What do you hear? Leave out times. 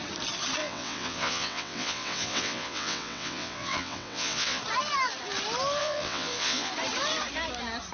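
Overlapping voices of several people in the background, some high and gliding like children calling, without clear words.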